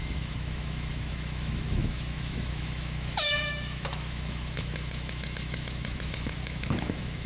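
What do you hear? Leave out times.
An air horn gives one short blast to start a paintball game.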